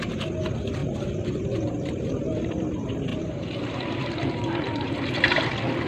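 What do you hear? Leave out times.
Water running from a tap into a plastic bottle.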